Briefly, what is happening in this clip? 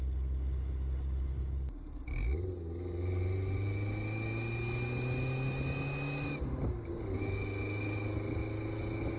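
Audi 80 Avant's engine and exhaust accelerating on the road, revs rising through the gears several times with drops at the shifts, while a novelty 'turbo' whistle clamped on the tailpipe adds a high steady whistle that comes in on the throttle.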